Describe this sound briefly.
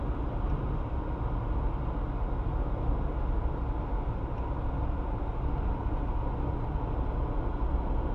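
Steady road and engine noise inside a moving car, mostly a low rumble.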